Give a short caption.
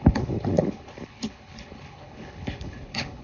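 A metal spoon spreading tomato sauce over raw pizza dough in a non-stick pan: soft scraping and patting.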